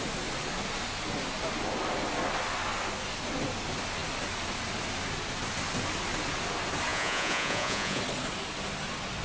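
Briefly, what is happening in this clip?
High-pressure washer jet spraying the wooden plank floor and metal slatted walls of a livestock truck's box, a steady rushing of spray and splashing water.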